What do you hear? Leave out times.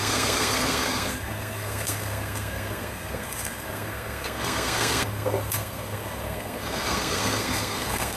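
Small plastic model-kit parts being handled: soft rubbing and rustling.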